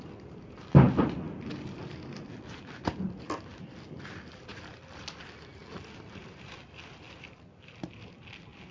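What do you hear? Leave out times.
Clear plastic sheeting crinkling and rustling under hands rolling and handling tamal dough on a wooden table, with scattered clicks and a few louder knocks.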